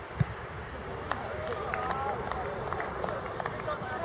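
Distant shouts and calls of players on a football pitch over steady outdoor background noise, with a single dull thump about half a second in.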